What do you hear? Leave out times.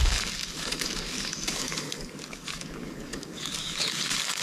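Footsteps crunching through dry leaf litter.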